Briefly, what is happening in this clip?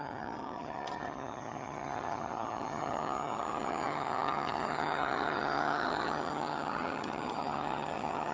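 Two G-scale model diesel locomotives running along the track: a steady whine of electric motors and gears with wheel and rail noise, a few clicks, and a slowly rising whine.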